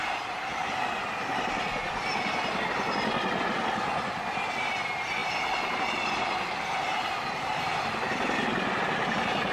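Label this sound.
freight train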